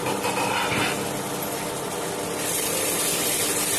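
Paneer bhurji simmering and sizzling in a nonstick pan, with a spatula stirring it from about two and a half seconds in, when the hiss gets louder and brighter.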